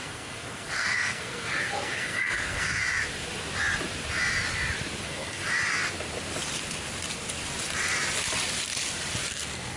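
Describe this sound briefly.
Birds calling outdoors: short calls repeated again and again, with longer chattering runs.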